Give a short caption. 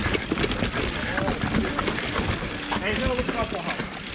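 Mountain bike riding down a rocky, rooty trail: a steady clatter of knocks and rattles from the tyres, chain and suspension hitting rocks and roots, over a low rumble.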